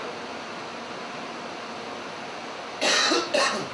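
A person coughs twice in quick succession about three seconds in, over a steady background hiss.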